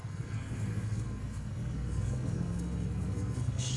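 A passing motor vehicle: a low rumble that swells and then holds, with a brief higher hiss near the end.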